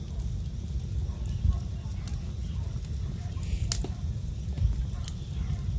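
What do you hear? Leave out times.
Wood campfire burning.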